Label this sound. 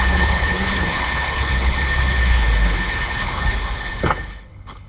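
truck engine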